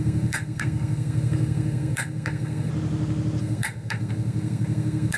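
Click-type torque wrench set at 100 inch-pounds clicking four times, about every second and a half, with fainter ticks between, as it is pulled again and again on a quarter-inch hex shaft that has begun to turn in its wooden dowel. A steady low hum runs underneath.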